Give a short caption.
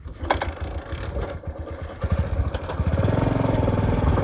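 Motorcycle engine running with an even low beat.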